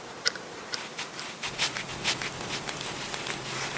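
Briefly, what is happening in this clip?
Camp cooking sounds from a small grill stove: scattered clicks and knocks of utensils and a kettle being handled.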